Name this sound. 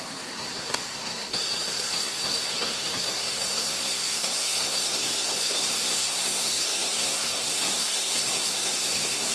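flowing water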